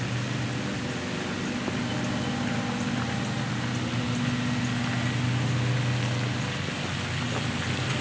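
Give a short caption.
Steady splashing rush of a fountain's spray falling onto a pond, sounding like rain, with a low steady hum underneath.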